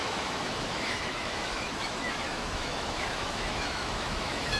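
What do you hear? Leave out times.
Ocean surf washing steadily, with birds giving short calls over it now and then.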